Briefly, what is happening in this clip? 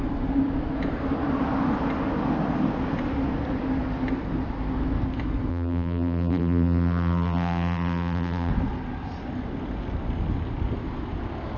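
Road traffic passing on the roadway beside a bike path.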